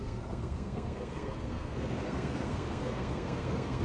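Ocean surf breaking and washing up a sandy beach, a steady rushing noise with a heavy low rumble underneath.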